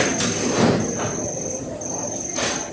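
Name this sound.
cricket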